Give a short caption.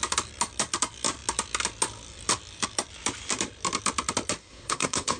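Beyblade Burst spinning tops in a plastic stadium: a few scattered clicks and knocks.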